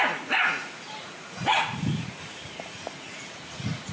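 A dog barking three short, sharp barks: two in quick succession, then a third about a second later.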